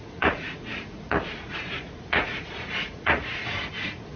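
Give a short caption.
Chalk writing on a chalkboard.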